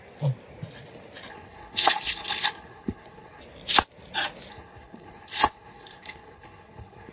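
Knife slicing a red onion on a wooden cutting board: a few separate crisp cuts, each ending in a sharp knock of the blade on the board, about a second and a half to two seconds apart. Water pouring off cuts out at the very start.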